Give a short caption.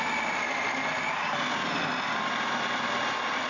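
Kenwood food processor running with a grating disc, shredding carrots fed down its feed tube; its motor whine wavers slightly in pitch.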